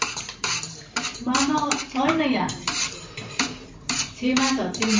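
Metal chopsticks clicking and scraping against a metal baking tray while noodles are picked up, in quick, irregular taps.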